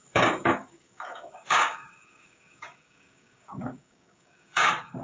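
A cooking spatula knocking against a pan while stir-frying: about five sharp, separate knocks with gaps between them, loudest about one and a half seconds in and near the end.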